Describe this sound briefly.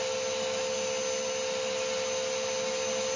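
Vacuum cleaner running steadily with a constant whine over the rush of air, its brush nozzle drawn over the open disc compartment of a PS3 Super Slim.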